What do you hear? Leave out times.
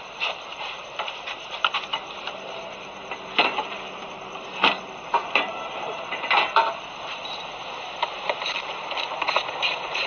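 Hand socket ratchet with an extension turning a bolt: scattered metallic clicks and knocks.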